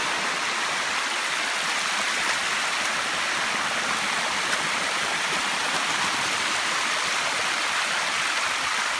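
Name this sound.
stream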